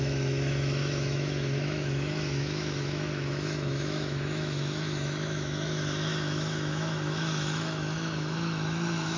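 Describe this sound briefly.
Pulling tractor's diesel engine revving high.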